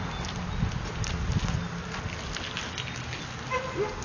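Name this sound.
dog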